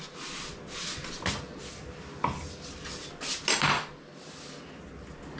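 Knife cutting and scraping through a slab of pork pie pastry on a floured board: a few short scrapes and taps, with a sharp knock about three and a half seconds in.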